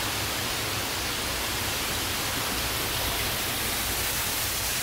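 Waterfall rushing steadily: an even hiss of falling water.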